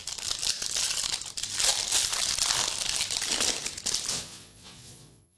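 Foil wrapper of a Panini Prizm soccer card pack being torn open and crinkled by hand: a dense crackling rustle that dies away about four and a half seconds in. A few faint ticks of the cards being handled follow near the end.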